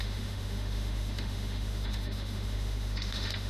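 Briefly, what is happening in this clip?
Steady low electrical hum.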